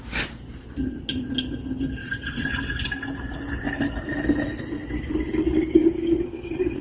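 Water poured from a glass carafe into the water tank of a Capresso espresso and cappuccino machine, a steady trickling fill whose pitch rises slowly as the tank fills.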